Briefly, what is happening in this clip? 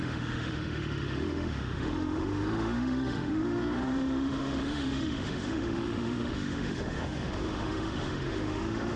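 GasGas EX 250F four-stroke single-cylinder dirt bike engine under way, its note rising and falling again and again as the throttle is worked, over a steady rattle and rush of the ride.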